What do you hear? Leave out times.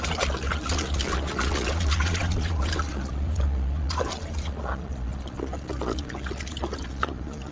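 Water splashing and sloshing in a plastic basin as a hand scrubs a plastic toy crocodile, in many short irregular splashes.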